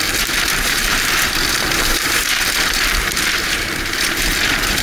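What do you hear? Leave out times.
Wind rushing over the microphone with the rumble of a land yacht's wheels rolling fast over hard sand, a steady noise with occasional louder gusts.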